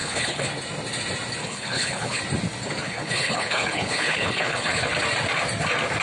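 Hitachi excavator with a log grapple running, with a quick, irregular clatter of knocks and cracks starting about three seconds in.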